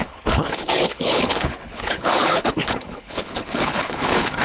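Irregular knocks, clicks and scrapes of hands working with parts and tools during plumbing work, with no steady machine sound.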